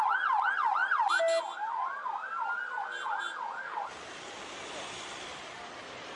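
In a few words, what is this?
siren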